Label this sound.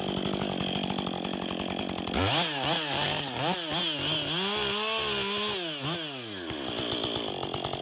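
chainsaw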